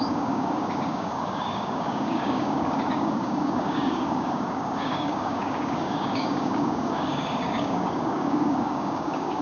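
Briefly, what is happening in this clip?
Shallow stream water running with a steady rushing noise, while birds give short calls over it again and again throughout.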